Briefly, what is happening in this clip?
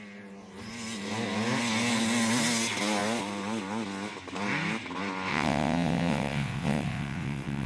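Dirt bike engines revving hard, their pitch rising and falling as the riders work the throttle.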